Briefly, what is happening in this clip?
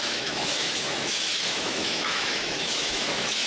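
Automatic pouch packaging line running.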